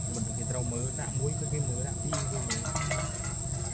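Steady high-pitched drone of insects chirring, over a low rumbling background with faint distant voices, and a short run of small clicks and rustles about two and a half seconds in.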